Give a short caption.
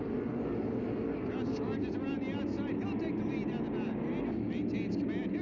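A pack of modified race cars running together on an oval track, their engines droning steadily at racing speed.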